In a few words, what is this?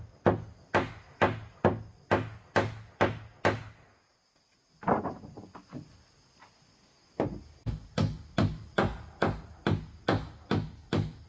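tool strikes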